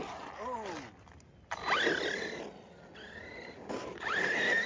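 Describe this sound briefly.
Redcat Kaiju RC monster truck's brushless electric motor whining up and down in pitch through repeated bursts of throttle as the truck drifts on wet asphalt.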